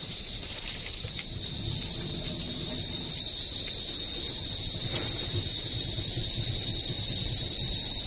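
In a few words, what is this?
insects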